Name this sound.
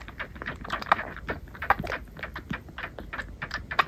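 kitten suckling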